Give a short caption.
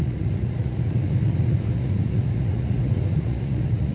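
Steady low rumble of a Boeing 747-8 Intercontinental's GEnx engines and rushing airflow, heard inside the passenger cabin beside the wing while the airliner descends through cloud.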